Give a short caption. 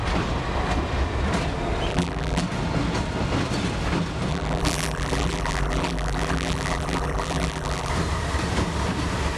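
EMD SD40-2 and SD50 diesel freight locomotives and freight cars rolling past close by: a heavy diesel rumble with wheels clicking over the rail joints.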